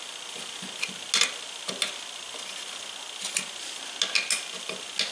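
Irregular small metallic clicks and taps from handling and adjusting the head of a Vevor bench wire stripper, about a dozen in all, the sharpest about a second in and a cluster of several around four seconds in.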